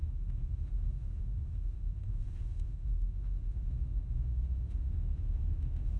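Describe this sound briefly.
Steady low rumble inside a car's cabin as it drives slowly on a gravel road, with engine and tyre noise.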